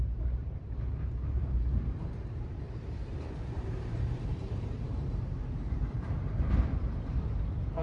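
Steady low rumble of background noise, with a single sharp knock about six and a half seconds in and a brief pitched sound near the end.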